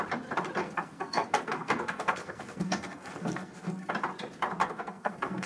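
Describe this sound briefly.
Hand-worked flywheel apple mill crushing apples: a dense, unbroken clatter of crunching and knocking.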